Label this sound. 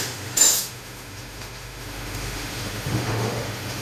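frying onions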